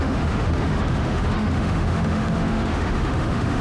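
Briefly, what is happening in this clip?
Street stock race car's engine heard from an onboard camera, running hard at racing speed, loud and steady, its pitch rising and falling with the throttle through the turns.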